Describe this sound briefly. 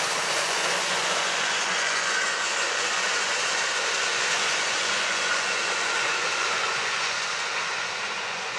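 Class 52 2-10-0 steam locomotive 52 1360-8 and its train of passenger coaches passing on the rails.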